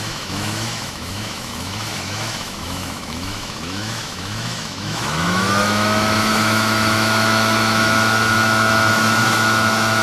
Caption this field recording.
Leaf blowers in the park... what a useless job. Zoom H2 recorder internal mics.